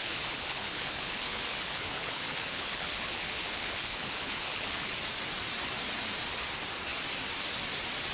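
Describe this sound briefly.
Belt grinder with a coarse 24-grit belt grinding a steel bar, grinding a raised ridge down to flatten it.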